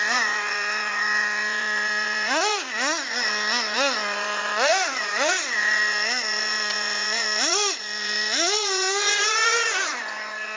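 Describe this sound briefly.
Traxxas Revo RC monster truck's 2.5 cc nitro engine, a high-pitched buzz revving up and down in repeated throttle blips, dropping back to idle between them.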